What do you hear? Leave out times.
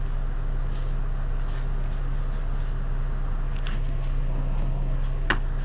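Heuliez GX 127 city bus's diesel engine idling at a stop, a steady low hum.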